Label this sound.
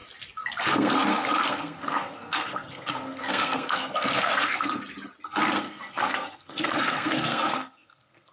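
fish splashing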